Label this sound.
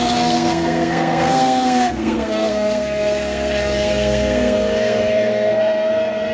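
motorcycle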